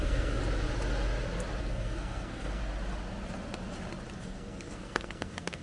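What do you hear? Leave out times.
A car passing on a nearby road.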